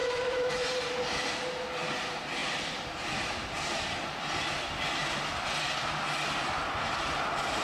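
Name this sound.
steam locomotive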